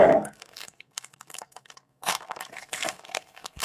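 A foil trading-card pack wrapper crinkling and rustling in the hands as it is torn open, with louder crackles about two seconds in and near the end. A short loud voice sound comes first.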